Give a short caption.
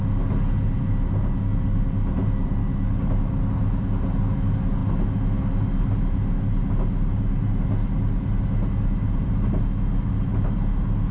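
Diesel railcar running steadily along the line, heard from the cab: a constant low engine drone with rail noise and a few steady hum tones above it.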